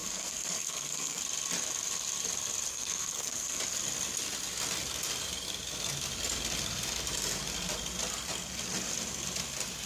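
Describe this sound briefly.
An H0-scale model streetcar's small electric motor and gearing whirring steadily as it runs pulling two trailers, with scattered clicks.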